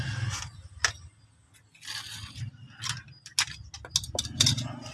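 Scattered metallic clicks and short scrapes as an angle grinder's cutting disc is taken off its spindle, with a low hum dying away in the first half second.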